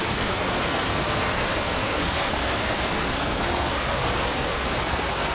Riverside walking past waterfalls
Walking on rocky/shingle ground besides a small rushing river climaxing at a waterfall then walking back. Recorded near the Sgwd Yr Eira Waterfall in Wales, UK. Recorded with a Zoom H5 with an MSH-6 stereo mic on a calm winter afternoon.
crashing-water, field-recording, first-person, game-design, nature, pov, rapids, river, riverside, riverside-walk, rushing-water, stream, uk, Wales, walk, walking, water, waterfall